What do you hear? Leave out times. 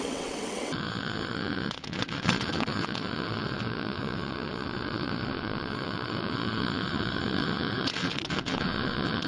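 Popcorn kernels popping on a waffle-iron plate under the steady hiss of a gas torch.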